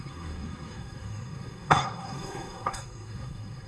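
Wooden-handled metal spoon clinking against a glass bowl and a large metal pot as ground rice is scraped into simmering milk and stirred. A light click at the start, one loud ringing clink about one and a half seconds in, and a lighter click a second later.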